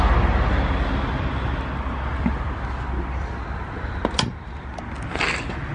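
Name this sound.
cordless drill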